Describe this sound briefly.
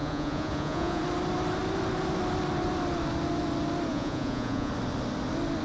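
FPV quadcopter's brushless motors and propellers whining at a steady high pitch over a dense rush of air, as picked up by the onboard action camera on a fast, low pass.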